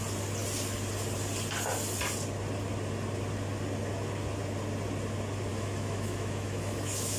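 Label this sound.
tap water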